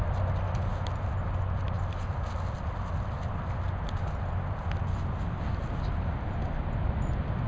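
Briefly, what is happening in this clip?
An English Pointer and a cocker spaniel running and playing on grass: paw thuds and scuffles over a steady low rumble.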